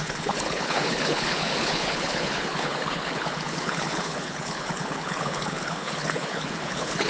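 Sea water washing against the boulders of a breakwater: a steady hiss with a few faint clicks. Wind buffets the microphone near the end.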